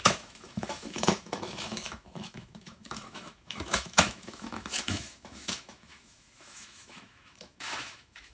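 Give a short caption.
Scissors slitting the packing tape on a cardboard box and the cardboard flaps being pulled open: a series of short scraping and tearing sounds.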